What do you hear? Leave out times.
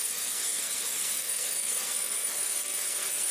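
Small experimental helicopter turboshaft (gas turbine) engine running steadily: a loud, high-pitched turbine whine over an even rush of air and exhaust.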